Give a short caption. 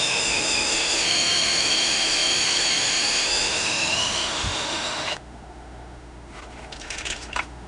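Cordless drill turning a long auger bit, boring a peg hole down through a roof purlin into the timber post beneath. It runs in three goes.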